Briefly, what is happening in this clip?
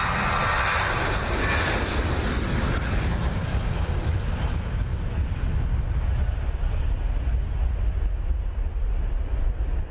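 Airbus A320-232 jet airliner taking off on its IAE V2500 turbofan engines at takeoff thrust.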